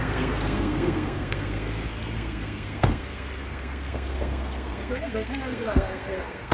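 A car's engine idling with a steady low hum, with a few sharp knocks: one about two and a half seconds in and two near the end, the last of them a car door shutting.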